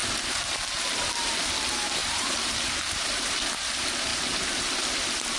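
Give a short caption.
Heavy rain falling onto a flooded street, a steady hiss of drops hitting standing water.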